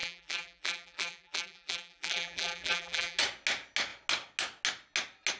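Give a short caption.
Hand hammer striking the edge of a red-hot steel disc held against a swage in a vise, rounding the edge over.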